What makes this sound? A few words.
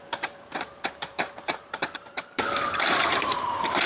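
plastic pavers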